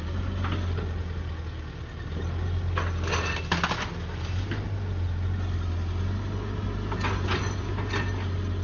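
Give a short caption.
Hydraulic excavator's diesel engine running with a steady low drone, broken now and then by sharp metal clanks and knocks.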